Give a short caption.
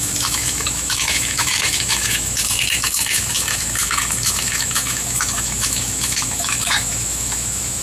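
Siberian Husky chewing raw chicken bones.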